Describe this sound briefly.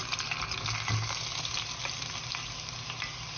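Beer-battered chicken nuggets deep-frying in hot oil.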